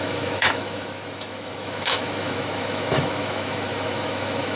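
Steady hiss of a gas hob burner, with a sharp knock about half a second in, another about two seconds in and a fainter one a second after that.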